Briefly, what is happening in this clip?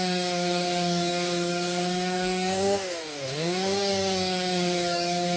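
Stihl MS 381 two-stroke chainsaw at high revs, ripping a dry angico log lengthwise into boards.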